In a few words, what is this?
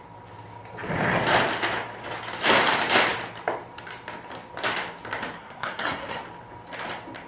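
plastic film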